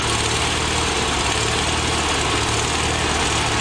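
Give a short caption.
An engine idling steadily, with an even low hum.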